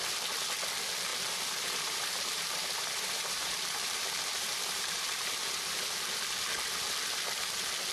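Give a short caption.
A stream of water pouring steadily into a shallow plastic wading pool, splashing over a raccoon swimming under it.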